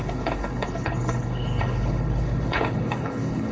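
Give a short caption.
Small plastic Meccano parts clicking and tapping against each other and a glass tabletop during assembly.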